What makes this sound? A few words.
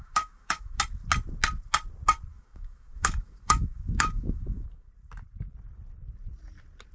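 trowel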